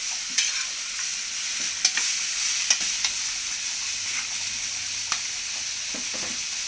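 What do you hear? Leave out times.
Sliced carrots sizzling in an oiled wok.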